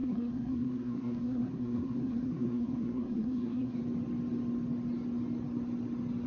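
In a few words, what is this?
machine hum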